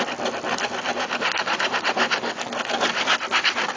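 A coin's edge scraping the coating off a paper scratch-off lottery ticket in rapid strokes, several a second.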